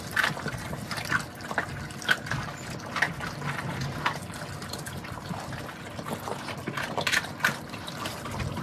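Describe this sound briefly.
Several mastiff puppies eating raw turkey, bones and all: wet smacking and chewing broken by irregular sharp crunches of bone.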